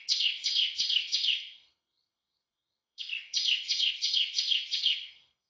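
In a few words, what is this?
prinia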